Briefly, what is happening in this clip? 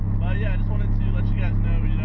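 Car engine and road noise heard from inside the cabin while driving: a steady low drone.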